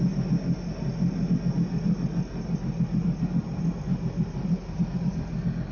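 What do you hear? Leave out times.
Boat engine running at low speed: a steady, pulsing low rumble.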